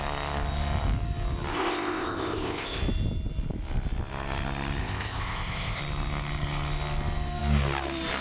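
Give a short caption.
Compass Atom 6HV electric RC helicopter, driven by a Kontronik Pyro 30-12 brushless motor, spooling up.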